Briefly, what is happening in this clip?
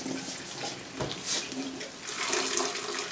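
Boiling-hot pasta water poured from a pot through a metal colander into a stainless-steel sink, draining faintly.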